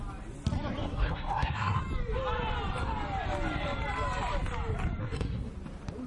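Men's voices shouting and calling out across a football pitch during play, with a sharp thud at the very start and a few more short knocks.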